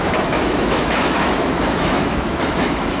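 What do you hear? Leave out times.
New York City subway train pulling out of the station: a steady loud rumble with rapid rail-joint clickety-clack and a few louder clatters.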